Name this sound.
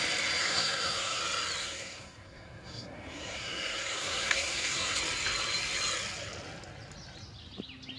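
RC car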